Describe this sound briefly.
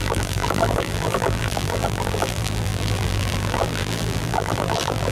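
Towel rubbing a wet puppy's fur: irregular soft wet rustles, dabs and small splashy clicks.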